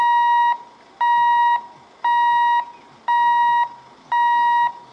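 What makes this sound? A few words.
train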